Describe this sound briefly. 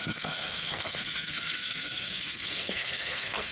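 Battery-powered Thomas & Friends TrackMaster toy engine's motor and gears running with a steady high whirring rattle as it runs along plastic track.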